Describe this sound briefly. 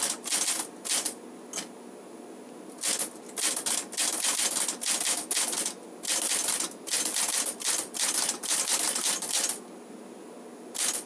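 1956 Smith-Corona Silent Super manual typewriter being typed on.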